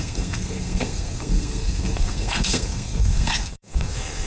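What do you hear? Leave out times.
Mud and water sloshing and dripping with scattered small knocks, as men wade and work in deep mud around a mired tractor.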